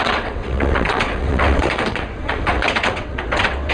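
Air hockey puck clacking against plastic mallets and the table rails in quick, irregular knocks, one of the sharpest about halfway through.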